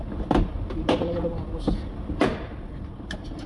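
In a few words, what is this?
trim clips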